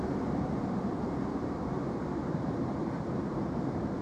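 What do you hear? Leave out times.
Cabin of a Chiltern Railways Class 165 diesel multiple unit running at speed: a steady hum of the underfloor diesel engine mixed with the rumble of the wheels on the track.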